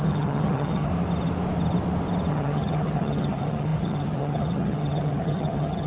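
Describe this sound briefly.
Crickets chirping in a steady, rapidly pulsing trill, with a faint low hum underneath.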